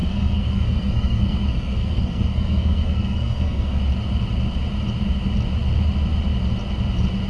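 Boeing 737 on its takeoff roll, heard from inside the cockpit: a loud, steady rumble of the engines at takeoff power and the wheels on the runway, with a steady high whine over it.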